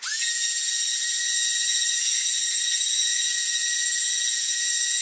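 Electric random orbit sander switched on, its motor whine rising quickly to a steady high pitch with a hiss above it. The sander is taking dried gold spray paint off the face of the carved walnut board.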